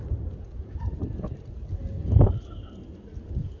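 Footsteps on brick and stone paving under a low rumble of wind and phone handling, with one loud, dull bang a little over two seconds in.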